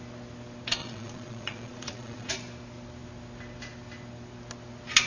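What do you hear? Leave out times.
Speed-handle socket wrench run down on lug nuts: a handful of sharp metal clinks, several with a short ring.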